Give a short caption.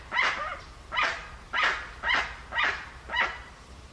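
Guan (jacu) calling.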